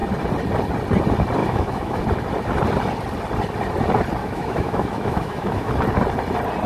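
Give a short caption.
Passenger express train running at speed, heard from an open coach doorway: a steady rumble of wheels on rail.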